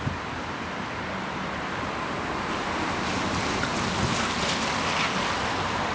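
Steady rushing noise, with two low thumps near the start, growing a little louder and hissier about halfway through.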